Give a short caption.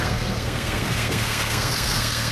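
Car engine running steadily, heard from inside the cabin, as the car drives slowly along a flooded dirt road, with tyres splashing and sloshing through deep puddles.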